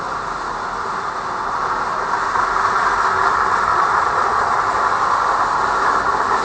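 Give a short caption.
Metal roll cages rattling and rumbling as they are wheeled across the supermarket's concrete delivery yard.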